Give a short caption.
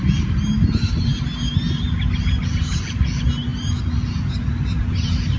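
Birds chirping and calling again and again over a steady low rumble of outdoor background noise.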